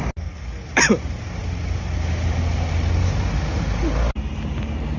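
Car engines running with a steady low rumble, dropping out suddenly twice. About a second in comes a short, loud sound that falls steeply in pitch.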